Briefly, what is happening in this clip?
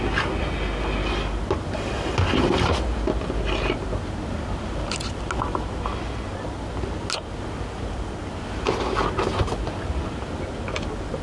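Handling noise from an oscilloscope kit board, cables and a multimeter on a wooden table: irregular clicks, taps and light scrapes in short clusters while a probe lead and a power plug are connected.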